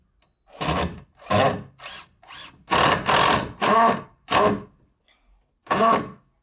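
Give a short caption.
Cordless drill driving into wooden roof-truss framing.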